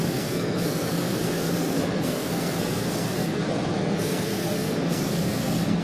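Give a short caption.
Marble spray-painting machine running: a loud, steady hissing and humming machine noise that holds unchanged throughout.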